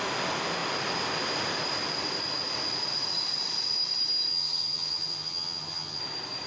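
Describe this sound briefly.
An EU07 electric locomotive hauling a passenger train comes up and passes close by.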